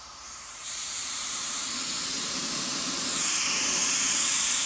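Compressed natural gas hissing out of a car's CNG cylinder as it is vented to blow out the oil that has collected inside. A loud, steady hiss that swells in about a second in.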